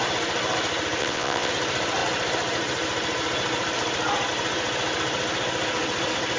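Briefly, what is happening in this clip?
Honda Airblade 150 scooter's single-cylinder four-stroke engine idling steadily after its spark plug has been replaced with an NGK Iridium plug.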